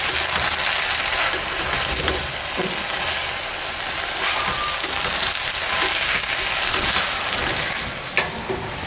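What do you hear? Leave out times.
Spaghetti and minced beef sauce sizzling in a hot stainless steel pan as they are tossed together with kitchen tongs, with a few short knocks of the tongs against the pan.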